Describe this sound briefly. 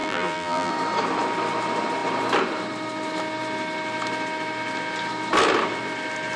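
Lodge & Shipley engine lathe running under power: a steady mechanical whir with several steady whining tones from the headstock gearing, broken by a few sharp clicks.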